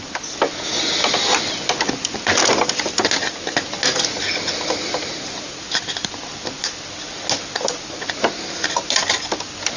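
Hands handling the circuit board and wiring inside an open Technics SL-PG590 CD player: irregular light clicks, taps and rustles of plastic and board parts, the sharpest knocks about two and a half seconds in and near the end.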